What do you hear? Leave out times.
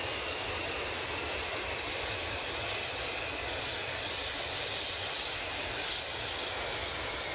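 Antonov An-124's turbofan jet engines running close by as the aircraft rolls past: a loud steady roar with a high whine that sinks a little in pitch.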